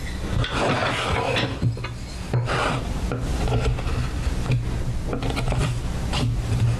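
Hand carving chisel cutting into a wooden board: a run of short, irregular scraping cuts with small clicks as the blade shaves out the wood, easing briefly a little over one and a half seconds in.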